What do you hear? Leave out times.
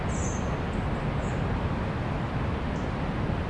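Steady rush of sea surf.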